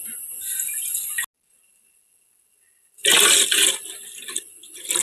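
Milk poured from one aluminium pot into another, splashing. One loud gush comes about three seconds in and tails off, and a shorter splash follows near the end.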